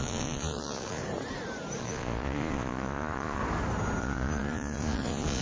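Steady outdoor city ambience: a low rumble of traffic under an even hiss, with faint wavering whistle-like tones.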